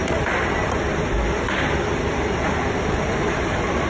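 A spoon stirring thick butter-and-flour roux in a metal pot, with a few short scrapes against the pot in the first two seconds, over a steady background rush.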